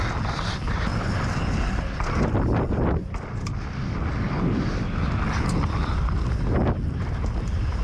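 Wind rushing over the microphone and tyres rumbling over a dirt trail as a downhill mountain bike descends at speed. Sharp knocks and rattles come from the bike over bumps several times.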